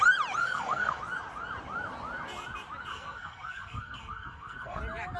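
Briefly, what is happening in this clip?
Several police sirens sounding at once, slow rising-and-falling wails overlapping fast yelping sweeps.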